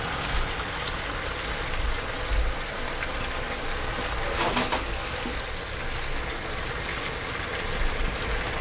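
Pork, eggplant and green pepper miso stir-fry sizzling steadily in a frying pan on the heat.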